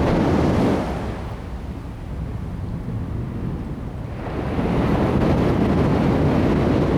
青岐, Lieyu Township - Sound of the waves
Sound of the waves
Zoom H2n MS +XY